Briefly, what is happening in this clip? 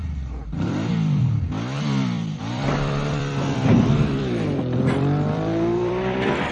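Dune buggy engine revving hard as it accelerates, its pitch climbing and dropping several times.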